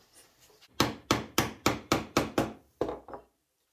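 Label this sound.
chisel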